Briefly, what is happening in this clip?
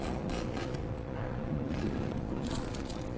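A small hand file rasping along the top edge of a car's side window glass in a series of short strokes, shaving off the overhanging edge of freshly applied window tint film. A steady hum runs underneath.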